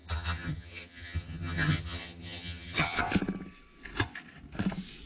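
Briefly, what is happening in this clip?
Hand-handling noise of a skid loader's joystick wiring and rubber joystick boot being fed and fitted into the joystick mount.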